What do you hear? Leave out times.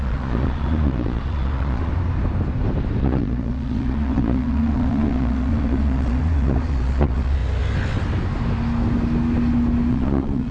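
Moving tour bus heard from its open top deck: a steady low rumble of engine and road noise.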